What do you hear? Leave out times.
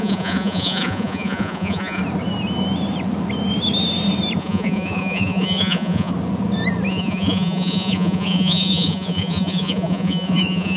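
Eaglet begging calls: a long string of high, thin, wavering whistled chirps, many short notes in quick succession, over a steady low hum.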